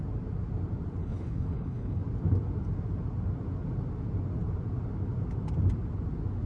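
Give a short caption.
Steady low road and tyre rumble heard from inside a car's cabin cruising at highway speed.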